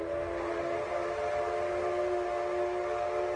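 Antique steam locomotive's whistle blowing one long, steady blast of several held tones that cuts off sharply near the end, over the low rumble of the train running on its track.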